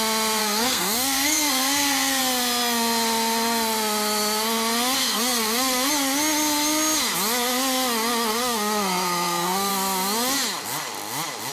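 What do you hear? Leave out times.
Large two-stroke chainsaw with a long bar cutting through the trunk of a big old tree in a felling cut. Its engine note keeps sagging and recovering under load as the chain works through the wood.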